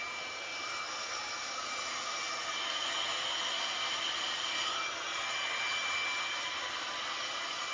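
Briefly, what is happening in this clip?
Conair Infinite Spin hot-air brush running: a steady blowing rush of its fan with a thin, high steady whine over it that drops out briefly now and then.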